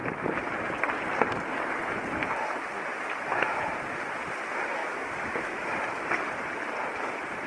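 A mountain bike being ridden: a steady rush of tyre and wind noise with scattered sharp clicks and rattles.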